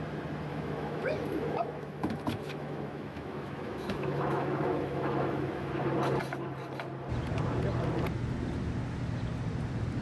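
A few sharp metallic clicks and rattles from a wire dog crate's door being handled, over a steady low hum. About six and a half seconds in, the sound changes to street traffic rumble.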